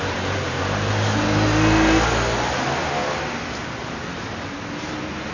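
A motor vehicle driving past on the street, its engine note rising as it accelerates, loudest about one and a half seconds in, then fading away.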